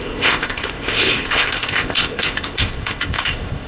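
Plastic squeeze bottle of Wilton cookie icing being handled and squeezed: a run of quick, irregular light clicks and taps lasting a few seconds.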